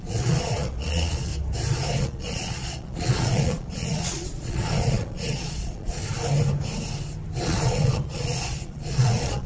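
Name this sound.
chisel sharpening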